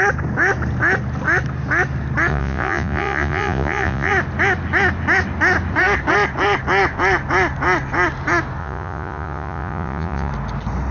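A goose honking in a fast, even run of short calls that rise and fall in pitch, about four a second. The calls stop abruptly about nine seconds in, leaving a low background rumble.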